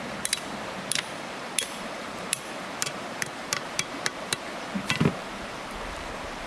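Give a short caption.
Steady rush of running water with scattered sharp knocks and clicks.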